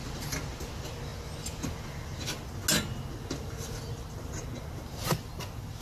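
Small clicks and taps of gloved hands and a tool working on the metal casing and connectors of a car's hybrid battery pack. There is one sharp click about two and a half seconds in and a smaller one near the end.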